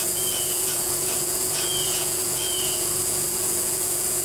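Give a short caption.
Outdoor background.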